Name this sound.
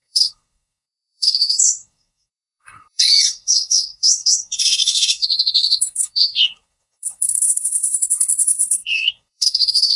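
sunbird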